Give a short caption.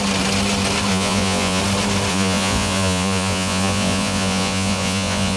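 Tractor engine and large square baler working in straw: a steady, loud mechanical drone with a low hum that slowly fades as the rig pulls away.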